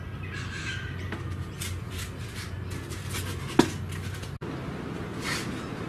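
Light handling noises: short scrapes and squeaks of a polystyrene foam sheet and a plastic welding helmet being handled, with one sharp click a little after three and a half seconds in.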